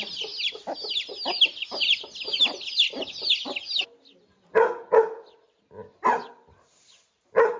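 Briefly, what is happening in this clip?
Chicken coop: a crowd of small chicks peeping fast and high.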